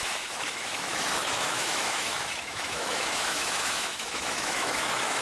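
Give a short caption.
Wind rushing over a camcorder's microphone, with the hiss of skis on snow, while the person filming skis downhill.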